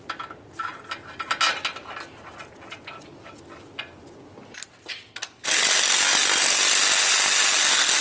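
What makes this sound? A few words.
power ratchet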